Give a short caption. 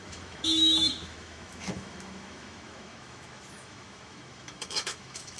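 Steady rumble of road traffic with two short horn toots.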